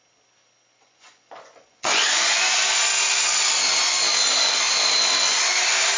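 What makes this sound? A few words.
mitre saw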